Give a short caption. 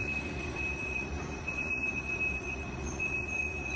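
Machinery of a corrugated-board palletizing line running.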